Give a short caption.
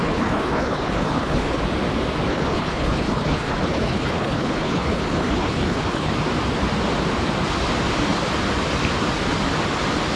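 Mountain stream cascading over boulders: a steady, even rush of falling water.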